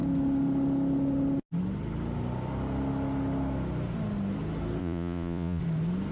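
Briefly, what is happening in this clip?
Jet boat's engine running under load, its pitch repeatedly rising and falling as the throttle is worked through rapids, over the rush of whitewater.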